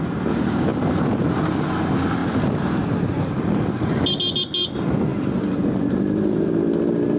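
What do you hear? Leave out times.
A scooter riding through town traffic.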